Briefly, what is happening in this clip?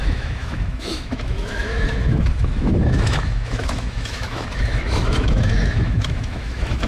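Mountain bike ridden over a sandy dirt trail, heard from a handlebar-mounted camera.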